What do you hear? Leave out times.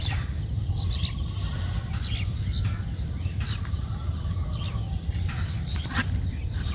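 Outdoor waterside ambience: scattered short bird chirps and calls over a steady low rumble.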